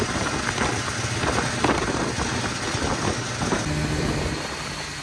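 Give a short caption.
Snowmobile engine running under way.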